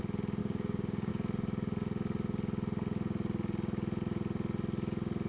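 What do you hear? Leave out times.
Honda 10.5-horsepower engine driving a log splitter's hydraulic pump, running steadily.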